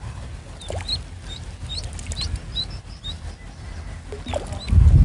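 Live duckling bait peeping in short, repeated high chirps. A brief, loud low rumble comes in near the end.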